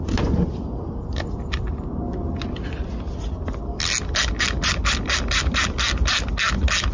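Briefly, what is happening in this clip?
Hand ratchet clicking in steady strokes, driving a self-tapping bolt into the replacement blower motor's mounting flange.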